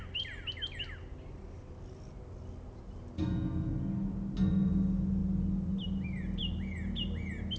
playing the railings of a metal walking bridge. cardinals sing above.